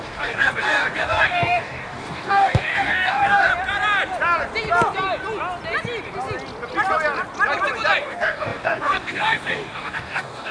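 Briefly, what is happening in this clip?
Shouted calls from players and coaches across a football pitch, coming and going throughout.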